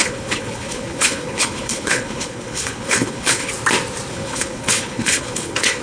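A tarot deck being shuffled by hand: the cards give off irregular sharp clicks and snaps, the loudest about three and a half seconds in.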